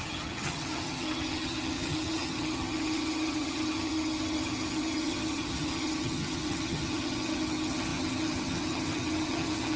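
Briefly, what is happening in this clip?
Pressure washer running with a steady hum while its jet sprays a brick wall.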